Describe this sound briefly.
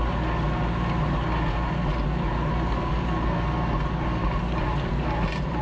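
Kubota L2501 tractor's three-cylinder diesel engine running steadily under load while it pulls a disc harrow through the soil.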